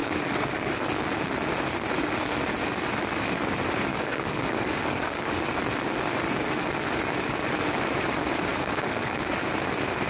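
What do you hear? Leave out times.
Steady rain of the Korean summer rainy season (jangma) falling: an even, unbroken hiss with scattered faint drop ticks.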